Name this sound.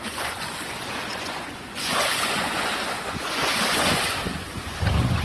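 wind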